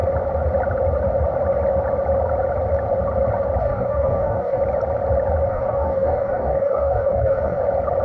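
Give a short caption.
Mountain stream current heard underwater: a steady rushing noise with a fine crackle of bubbles and turbulence over a low rumble.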